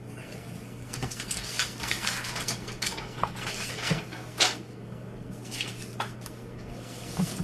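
Trading cards in plastic sleeves and toploaders handled by gloved hands: scattered crinkles and clicks of plastic, over a steady low electrical hum.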